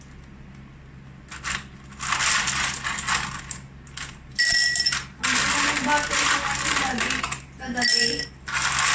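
A spoon scooping tapioca pearls from a plastic tub and dropping them into a tall glass of ice cubes: scraping and rattling in several stretches, with a sharp ringing clink against the glass about four and a half seconds in and another shorter one near the end.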